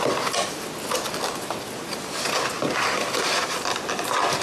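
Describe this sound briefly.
Soft rustling and a few light clicks of cardstock as hands handle and fold a small paper gift box.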